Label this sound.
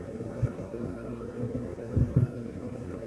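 hum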